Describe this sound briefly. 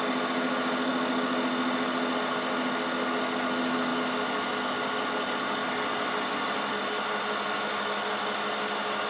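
Metal lathe running steadily while a carbide insert takes a light facing cut across a stainless steel bolt.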